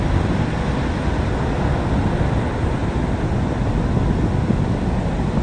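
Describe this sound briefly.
Boeing 737-800's CFM56-7B turbofans at climb power after takeoff: a steady low jet rumble whose higher hiss slowly fades as the airliner climbs away.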